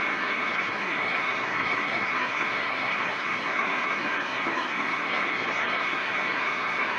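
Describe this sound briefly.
Stand mixer beating egg whites with sugar.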